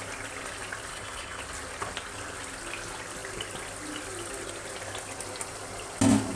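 Tomato-onion gravy simmering in a karahi, a steady bubbling hiss. Two sharp knocks close together about six seconds in.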